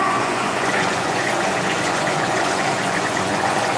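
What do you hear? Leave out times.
Chayote kurma gravy boiling in a steel pan, a steady bubbling simmer as the vegetable cooks.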